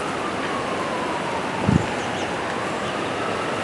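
Steady wind and rustling outdoors, with a faint distant siren wailing, its pitch slowly falling and then rising again. A short low thump comes just under two seconds in.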